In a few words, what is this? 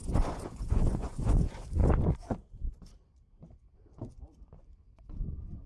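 footsteps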